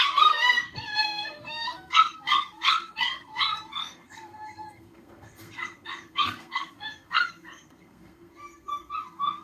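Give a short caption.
Fearful puppy whining and yelping in high-pitched, wavering cries that come in bouts with short pauses, rising at times to a howl-like wail: the sounds of a scared pup in distress.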